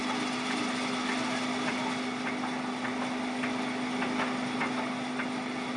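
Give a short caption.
Large sawmill band saw cutting lengthwise through a thick mahogany slab: a loud, steady hum with a constant tone under the rasp of the blade in the wood.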